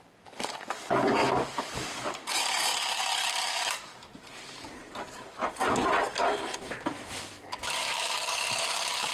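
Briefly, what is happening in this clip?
Clicks and knocks as a Super 8 film cartridge is pushed into a Canon Super 8 movie camera and the cartridge door is shut, with one short burst of motor whir between them.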